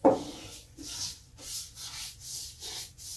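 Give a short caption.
A paintbrush stroking grain filler onto a bare wooden piano cabinet panel.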